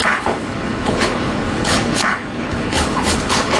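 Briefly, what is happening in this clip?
Knife slicing an onion and knocking on a wooden cutting board in slow, uneven strokes, four of them sharper and louder than the rest.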